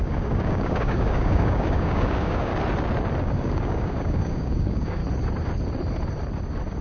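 Wind buffeting the microphone over the steady rumble of a vehicle driving at speed.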